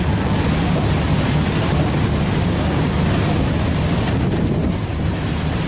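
Steady wind buffeting the microphone on a boat, over water wash and a low, steady rumble of the boat's engine.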